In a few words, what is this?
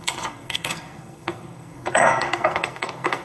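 spoon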